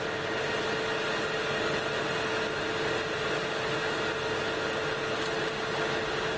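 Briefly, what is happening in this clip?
Metal lathe running steadily, its motor and gearing giving an even hum with a few held tones.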